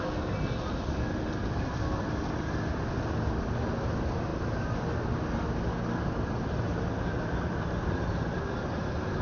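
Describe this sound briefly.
Motorboat engines running steadily.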